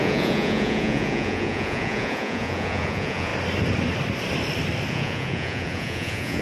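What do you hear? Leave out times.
Steady rushing wind noise on the microphone.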